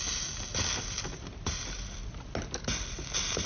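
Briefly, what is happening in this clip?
Soldering iron melting solder wire into a stained-glass seam, the flux sizzling and crackling in irregular spurts with short pauses as the solder is fed.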